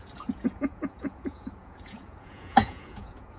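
Tequila glugging out of a bottle into a steel cocktail shaker, a quick run of gurgles about five a second, followed about two and a half seconds in by one sharp knock, and the bottle's cap being screwed back on near the end.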